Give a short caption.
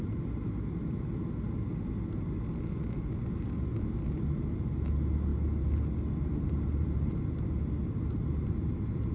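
Cabin noise of a Boeing 737 jet airliner landing, heard from a seat over the wing.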